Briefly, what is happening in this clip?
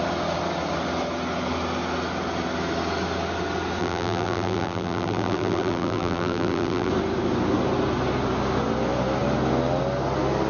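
Diesel engines of loaded Mitsubishi Canter dump trucks running under load as they drive past in a line.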